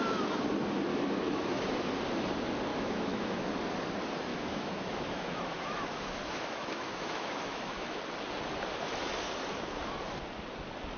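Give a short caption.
Waves and boat wake washing and breaking, with wind buffeting the microphone.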